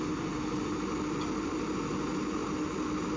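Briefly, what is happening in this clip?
Kobelco SK200 excavator's diesel engine idling with a steady hum. A few short metal knocks and clanks sound over it as beams are set into its bucket.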